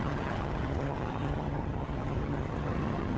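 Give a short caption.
Street traffic and road noise heard from a moving bicycle, steady throughout, under a low rumble of wind on the microphone.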